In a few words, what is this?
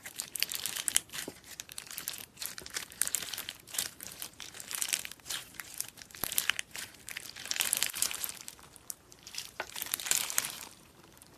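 slime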